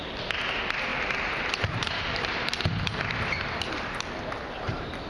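A table tennis rally: the ball clicking sharply off the bats and the table several times in an uneven rhythm, with a few low thuds of the players' feet on the floor.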